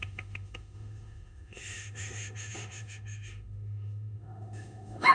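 One-week-old Pomeranian puppies whimpering: faint short squeaks early on, then a louder high-pitched squeal near the end. A low steady hum runs underneath.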